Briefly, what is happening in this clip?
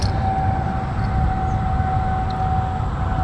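Steady wind rumble on the microphone with a constant high whine, and a few faint metallic clicks from pliers working a crankbait's treble hook out of a bass's mouth.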